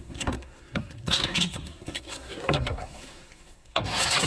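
Clunks and scrapes of a metal cab floor plate being handled and lifted out. About four seconds in, a cordless ratchet starts running, a steady whirr as it drives a bolt of the HVAC filter cover.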